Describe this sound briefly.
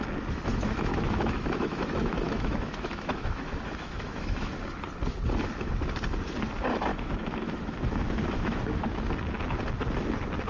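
Mountain bike riding down a rough trail: tyres rolling over dirt and stones with a steady rumble, and the bike rattling and knocking now and then.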